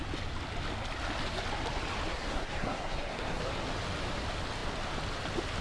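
Choppy surf washing and churning around the wooden pier pilings, a steady rush of water.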